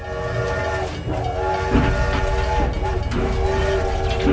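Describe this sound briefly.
Toy steam locomotive running on its plastic track, with a steam-whistle sound in three long notes over a steady low running rumble and scattered clicks.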